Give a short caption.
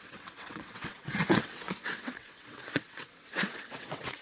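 Cardboard box being handled and its flaps pulled open, with irregular rustling and small knocks.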